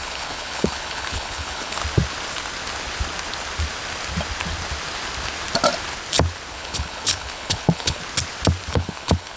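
Steady rain hiss. From about five and a half seconds in, a quick run of sharp knocks, about two or three a second, like chopping on wood.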